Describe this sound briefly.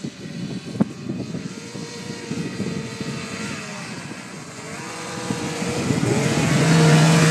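Polaris 800 Switchback Assault snowmobile's two-stroke twin engine pulling through deep powder. Its pitch climbs as the throttle opens, holds high and steady at its loudest while the sled passes close.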